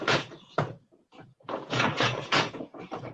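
Wooden four-shaft floor loom being worked: two bursts of clatter about two seconds apart, each a quick run of wooden knocks as the beater is swung against the cloth and the shafts shift with the treadles.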